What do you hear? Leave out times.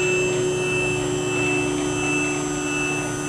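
Stepper motors of a CNC mill humming steadily as all three axes make a test move.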